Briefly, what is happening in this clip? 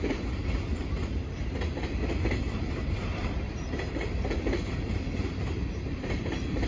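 Freight train rolling past close by: a loud, steady rumble and clatter of steel wheels over the rails as covered hoppers, tank cars and autorack cars go by.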